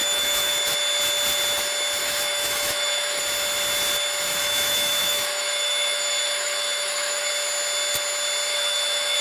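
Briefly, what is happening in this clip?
Sandpaper rubbing inside a white pine bowl spinning on a wood lathe: a steady rasping hiss over the thin whine of the lathe motor.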